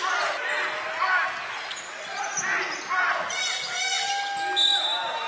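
Basketball game sound: the ball bouncing on the court amid players' shouted calls, with a few held high tones near the end.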